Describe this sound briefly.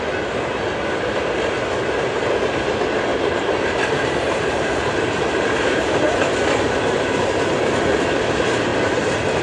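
Freight cars of a passing train rolling by, a steady dense rolling noise of steel wheels on rail.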